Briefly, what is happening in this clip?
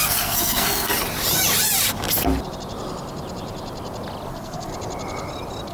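Repeated high-pitched rubbing squeaks, each bending up and down in pitch.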